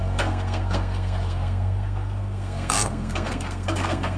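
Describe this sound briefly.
Small tracked excavator's diesel engine running steadily under load while the bucket digs and pushes soil, with a few sharp knocks and clanks from the bucket and arm.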